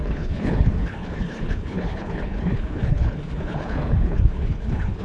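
Mountain bike climbing a dirt road: steady low rumble of tyres over loose dirt with uneven bumps, mixed with wind noise on the microphone.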